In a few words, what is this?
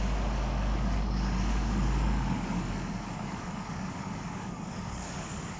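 dump truck engine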